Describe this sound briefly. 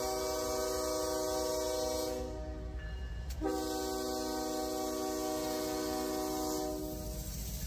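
Freight locomotives rumbling on approach, with a bell dinging steadily.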